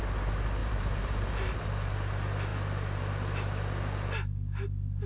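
A steady low hum. From about four and a half seconds in, a person's short, quick breaths, panting, come in over it.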